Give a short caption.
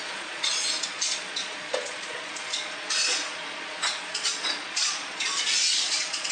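Butter and oil sizzling steadily on a hot steel teppanyaki griddle, with frequent sharp clicks and scrapes of a knife and fork on the steel plate. A faint steady hum runs underneath.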